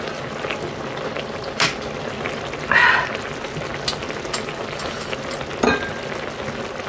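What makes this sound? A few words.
simmering stew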